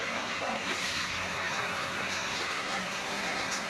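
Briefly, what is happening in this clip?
A truck engine running.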